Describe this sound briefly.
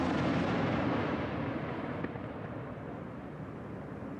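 Fireworks display: aerial shells bursting in a string of sharp bangs, each trailing off in a long rolling echo.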